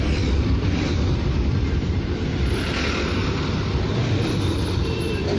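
Steady engine and road noise of a car driving, heard from inside the cabin, with the rumble of surrounding traffic.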